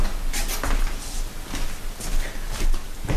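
A scattering of light knocks, thumps and rustles from someone moving about close to the microphone and picking up a small dog.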